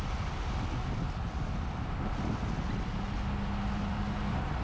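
Car driving, its engine and road rumble steady, with wind buffeting the microphone. A steady low hum sounds for a little over a second just past the middle.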